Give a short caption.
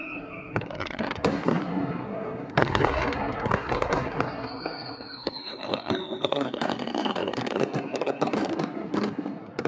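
Fireworks display: a fast run of sharp bangs and crackling bursts.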